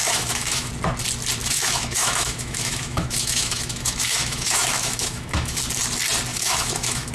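Foil wrappers of Panini Prizm basketball card packs crinkling and tearing as they are ripped open by hand, in irregular bursts of crackle with a few soft knocks.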